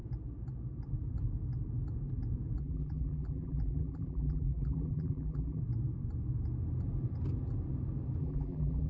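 2021 Kia Rio's 1.6-litre four-cylinder engine and tyre noise heard from inside the cabin, growing slowly louder as the car gathers speed in sport mode, which holds the revs higher than normal. A light ticking, about three a second, runs under it and fades out about two-thirds of the way through.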